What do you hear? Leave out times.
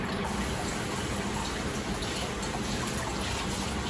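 Aquarium water bubbling and trickling steadily, with scattered small drips and a faint low hum underneath.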